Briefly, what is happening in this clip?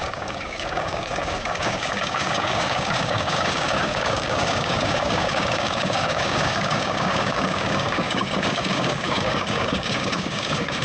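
Wooden horse-drawn wagon on spoked wheels rattling and clattering as a pair of horses pull it over rough grass.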